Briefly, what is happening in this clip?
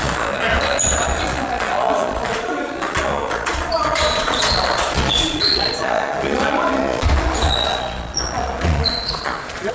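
Table tennis rallies: the ball ticking sharply off the paddles and the table at irregular intervals, with voices chattering in the background of a large, echoing hall.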